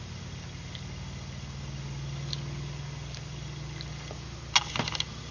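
A low, steady hum with faint room noise, and a few soft clicks, two of them close together about four and a half seconds in.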